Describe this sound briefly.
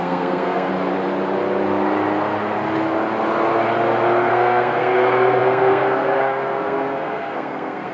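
Go-kart engines accelerating on the track.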